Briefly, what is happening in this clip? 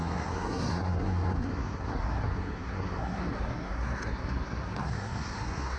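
Road traffic on a city street: cars driving past close by, with a steady low engine and tyre noise and a few louder swells as vehicles pass.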